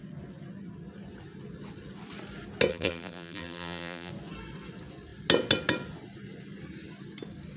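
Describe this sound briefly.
A metal spoon scraping and clinking against a steel cooking pot as rice is stirred over a wood fire.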